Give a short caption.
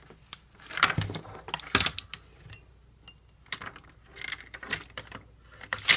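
Handling noise on a tabletop.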